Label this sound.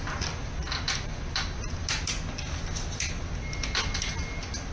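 smoke detector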